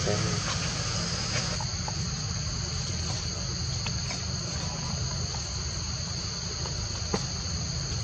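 Insects in the surrounding forest droning steadily at a high, even pitch, over a constant low rumble, with a few faint ticks.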